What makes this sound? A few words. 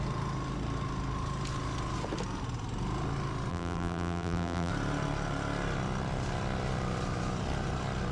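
ATV engine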